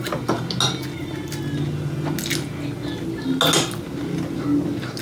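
Dishes clinking during a meal eaten by hand from ceramic bowls: a few short, sharp clicks and taps, the loudest nearly three and a half seconds in.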